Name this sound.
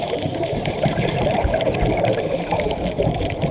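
scuba bubbles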